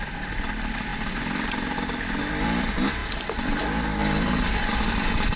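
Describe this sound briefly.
Enduro dirt bike engine rising and falling in pitch as the throttle is worked over rough trail.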